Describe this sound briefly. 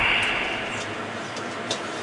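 Soaking water being poured off and running into a stainless steel kitchen sink: a steady running and splashing.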